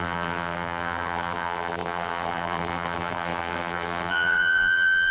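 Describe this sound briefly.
Fire department siren passing on a street.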